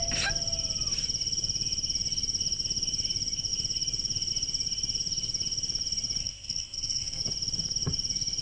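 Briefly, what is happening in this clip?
Night chorus of crickets trilling steadily in two high pitches, with a few sharp clicks and knocks of objects being handled.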